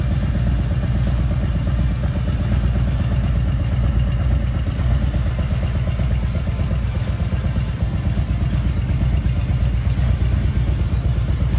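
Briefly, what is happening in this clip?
Harley-Davidson CVO Street Glide's Milwaukee-Eight 117 V-twin idling steadily with a deep, even note.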